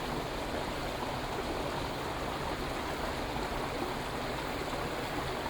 on an ancient bridge, stream, Binaural recordings, Sony PCM D100+ Soundman OKM II
12 September, 13:15